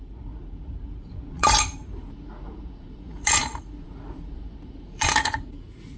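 Ice cubes dropped one at a time with metal tongs into a drinking glass: three sharp glassy clinks about two seconds apart, each with a short ring, the last one rattling briefly as the cube settles.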